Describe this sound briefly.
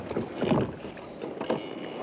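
Knocks and rustles of handling in a fishing kayak, over a steady wash of wind and water noise.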